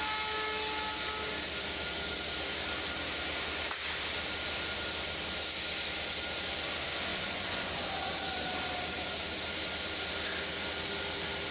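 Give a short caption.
Loud, steady machinery noise in a locomotive workshop, with a constant high hiss.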